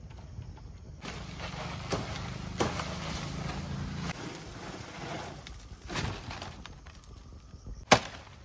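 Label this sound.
palm leaves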